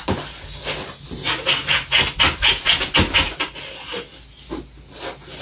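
A cardboard figure box being handled and pulled open, rustling and scraping, while a dog sniffs at it close by. From about one and a half seconds in there is a quick run of short sniffs, about five a second.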